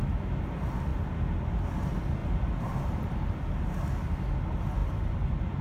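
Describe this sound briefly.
Steady low rumble of a car driving along a road, engine and tyre noise heard from inside the moving car's cabin.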